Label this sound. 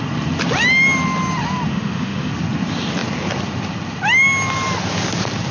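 cat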